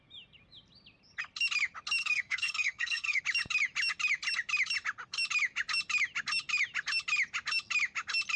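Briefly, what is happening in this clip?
A pair of grey francolins calling.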